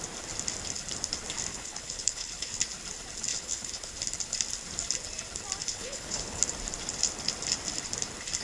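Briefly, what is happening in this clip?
Underwater ambient crackle: a steady, dense patter of tiny clicks.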